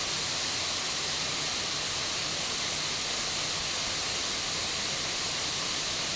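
Steady background hiss from the recording microphone, even and unbroken, with a faint low hum beneath it.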